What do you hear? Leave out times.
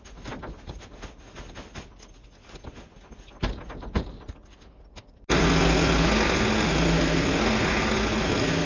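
Soft rustling and crackling of leafy hedge clippings being packed by hand into a plastic wheelie bin.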